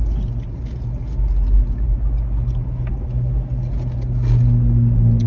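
Close-miked chewing and lip-smacking of someone eating a turkey stick dipped in ranch, scattered small wet clicks over a low steady rumble. A steady low hum joins near the end.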